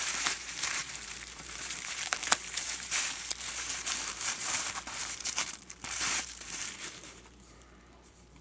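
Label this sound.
bubble wrap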